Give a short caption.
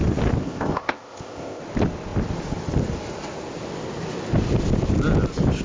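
Storm wind gusting hard and buffeting the microphone: a loud, uneven rumbling rush that swells and eases, with a few sharp clicks.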